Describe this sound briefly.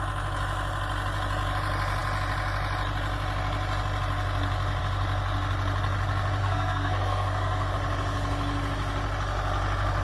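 Belarus 510 tractor's four-cylinder diesel engine running steadily under load as it pulls a tillage implement across the field, growing louder as the tractor approaches.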